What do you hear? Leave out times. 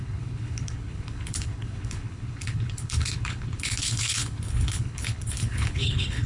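Plastic snack-cake wrapper crinkling and crackling as it is handled and torn open.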